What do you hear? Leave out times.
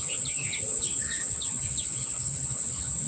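Outdoor countryside ambience: small birds chirping in short repeated notes over a steady high-pitched drone.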